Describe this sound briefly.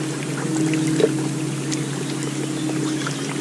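Kayak sounds while a hooked fish is played: a steady low hum throughout, light water noise, and a few sharp knocks.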